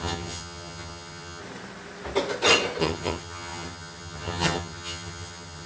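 Kitchen clatter off to the side: a quick cluster of knocks and clinks about two and a half seconds in, then one sharp knock a couple of seconds later, like dishes or a cupboard being handled.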